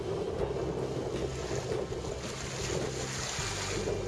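Strong wind buffeting the microphone over water rushing and splashing past the hull of a Hobie Tandem Island sailing trimaran under way, a steady rushing noise.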